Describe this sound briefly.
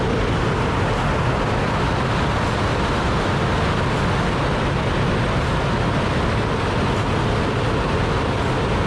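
Loud, steady roar of water rushing out of a dam's opened outlet channel.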